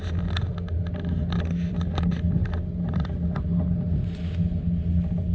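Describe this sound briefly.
Tram running along its track.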